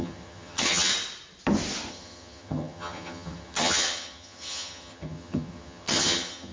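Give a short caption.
Pneumatic pin nailer firing pins into oak crown molding.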